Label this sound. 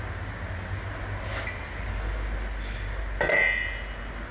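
file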